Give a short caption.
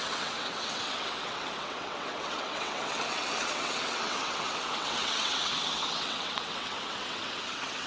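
City street traffic.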